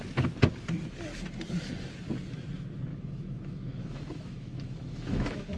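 Nissan Xterra's engine running steadily at low speed over rough off-road ground, with a few sharp knocks and rattles from the truck, about half a second in and again near the end.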